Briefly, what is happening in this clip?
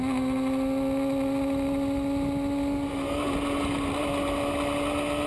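2007 Yamaha R6's inline-four engine at speed on track, heard from an onboard camera.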